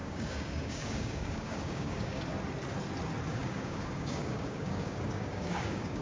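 Steady low rumbling background noise of a large exhibition hall, with a few faint knocks.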